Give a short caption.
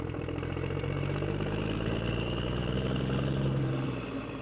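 Radio-controlled Bruder Claas Axion 950 toy tractor driving: a diesel tractor engine sound that rises and falls in pitch, over the thin high whine of its electric drive motor.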